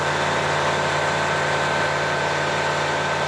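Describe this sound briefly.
Steady cockpit drone of a Flight Design CTLS light aircraft in level flight: its Rotax 912 engine and propeller running at constant power, with a steady high whine above the engine note.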